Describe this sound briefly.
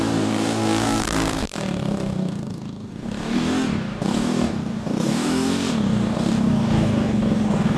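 Tillotson 212 single-cylinder four-stroke engine of a Coleman CT200U-EX mini bike, fitted with a racing muffler, running hard at wide-open throttle.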